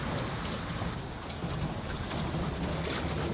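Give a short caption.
Steady rushing noise of wind on the microphone and water moving around a swan-shaped pedal boat under way on a lake, with a few light knocks.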